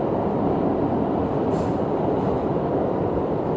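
A New York City Subway 3 train running through a tunnel, heard from inside the car: a steady, loud rumble of wheels on rails, with a brief high squeak about one and a half seconds in.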